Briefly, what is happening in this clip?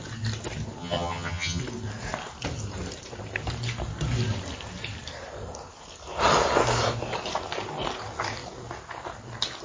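Two people eating rice and fish curry with their hands: soft wet chewing and mouth clicks, with fingers mixing rice on steel plates.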